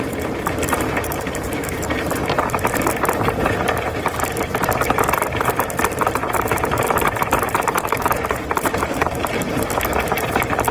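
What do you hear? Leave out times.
Shopping cart being pushed over pavement: a steady rumble and rattle of its wheels.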